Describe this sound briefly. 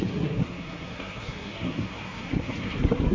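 Wind buffeting a phone microphone, a rough low rumble that gusts up and down, with a few sharp clicks.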